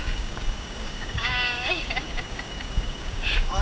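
A short, high, wavering vocal sound from a person about one and a half seconds in, with fainter short voice sounds near the end. Low bumps from handling the handheld camera at the start and end.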